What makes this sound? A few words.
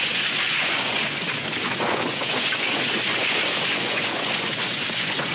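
volcano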